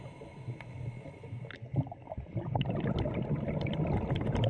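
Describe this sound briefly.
Scuba diver breathing through a regulator underwater: about five long, bubbling bursts of exhaled air, with quieter stretches between them.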